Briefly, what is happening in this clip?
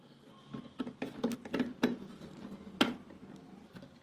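Socket ratchet clicking in short irregular runs as it tightens the bolts holding an exhaust fan's motor housing to its metal mounting bracket.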